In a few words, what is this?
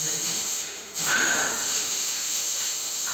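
speech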